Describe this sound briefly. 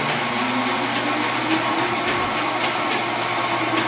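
Espresso machine steam wand steaming milk: a steady hiss with a wavering tone that slowly rises and falls, with scattered clicks and clinks of metal and crockery.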